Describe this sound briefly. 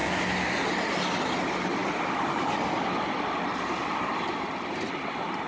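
Street traffic: a motor vehicle passing close by.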